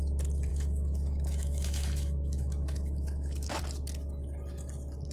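Sunflower seeds being rubbed loose by hand from a dried sunflower head: a run of dry crackling and rustling with small clicks, the sharpest about three and a half seconds in, over a steady low hum.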